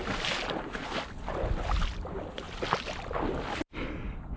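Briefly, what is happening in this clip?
Shallow marsh water sloshing and splashing around someone moving through it, with wind on the microphone.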